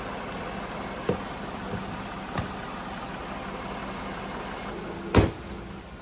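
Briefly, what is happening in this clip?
Lexus RX350 3.5-litre V6 idling steadily with the air conditioning running, with a couple of small clicks at the engine bay.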